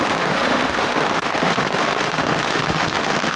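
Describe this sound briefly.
Steady rain falling, with many close drop hits.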